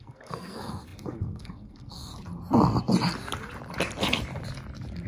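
Two Pomeranians squabbling over broccoli: a short growling snarl about two and a half seconds in and another sharp outburst a second later, over the sound of the dogs chewing and crunching the florets.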